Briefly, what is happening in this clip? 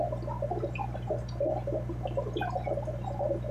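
Aquarium water bubbling and gurgling steadily, a dense patter of small bubbles and drips over a low steady hum.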